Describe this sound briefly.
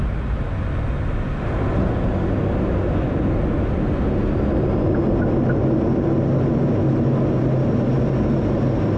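Cockpit noise of an ATR turboprop airliner on the runway.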